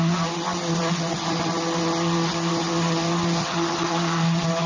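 Electric random orbital sander running steadily on a plexiglass panel, sanding the surface: a steady hum over a hiss.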